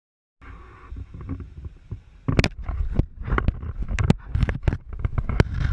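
A camera being chewed inside an animal's mouth: sharp knocks and clicks of teeth on the camera housing over a heavy rumble of handling noise, starting about half a second in.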